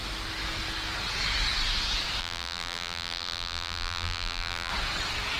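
Steam locomotive working, a low rumble with a faint steady whistle-like tone that stops about a second in, after which a steady hiss comes up.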